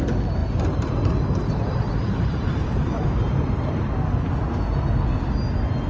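Outdoor city ambience: a steady low rumble of road traffic with faint, indistinct voices of people around, and a few light clicks.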